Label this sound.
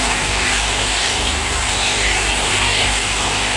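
running water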